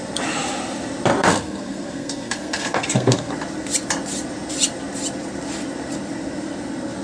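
A handful of short metallic clinks and scrapes from a shoemaker's steel knife being handled, the loudest about a second in and again around two and a half seconds in.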